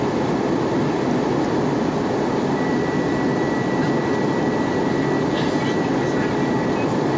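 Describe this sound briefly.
Cabin noise of an Airbus A320-232 in flight, heard from a window seat beside its IAE V2500 engine: a loud, even rush of air and engine noise with a thin, steady high-pitched tone held over it.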